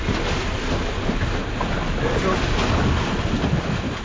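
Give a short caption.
Wind on the microphone and waves washing against the hull of an offshore fishing boat, with a steady low rumble beneath.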